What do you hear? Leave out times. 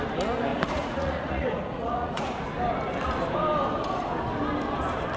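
Badminton rackets striking shuttlecocks across several courts, sharp pops at irregular intervals, over the chatter of many voices.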